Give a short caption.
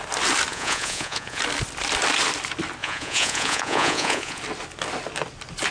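Paper sacks of dry concrete mix being handled and the dry mix poured into a plastic tub: a series of crinkling, rustling and hissing bursts.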